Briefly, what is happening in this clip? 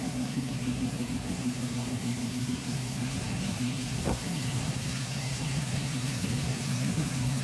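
GM ZZ4 small-block V8 in a 1937 Ford coupe idling steadily.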